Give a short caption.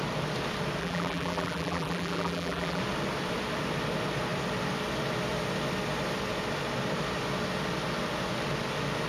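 Street-cleaning machinery clearing fallen leaves, led by a truck-mounted street sweeper running steadily: a loud, even mechanical drone.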